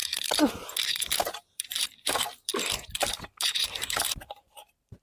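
Short-handled hoe chopping repeatedly into hard garden soil, about two strikes a second.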